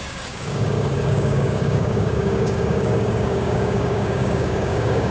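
An engine running steadily with an even hum and a rapid pulsing, starting about half a second in.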